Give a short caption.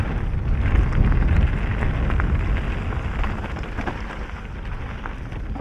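Mountain bike tyres rolling over gravel singletrack.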